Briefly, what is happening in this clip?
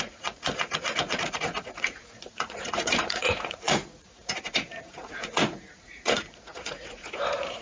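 Hands handling and prying at the parts of an old desktop computer's motherboard: scattered sharp clicks and knocks, with rustling and scraping between them.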